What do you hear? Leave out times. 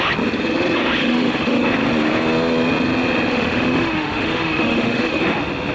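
Dirt bike engine running under way on a rough trail, its pitch rising and falling as the throttle opens and closes.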